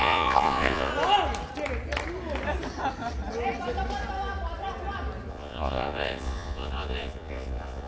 Cartagena, Barrio Getsemaní, Paisaje Sonoro Partido de Fútbol
El popular y tradicional picadito de fútbol, un partido con jugadores y canchas improvisadas, en calles, plazas, parques o potreros. Aquí una calurosa noche de enero. 10 pm en Cartagena